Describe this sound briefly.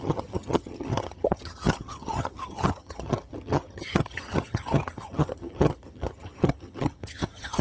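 Packed freezer frost crunching as it is chewed, broken apart in gloved hands and bitten into: a dense, irregular run of crisp crackles.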